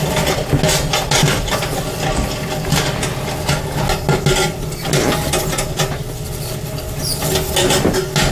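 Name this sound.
popcorn popping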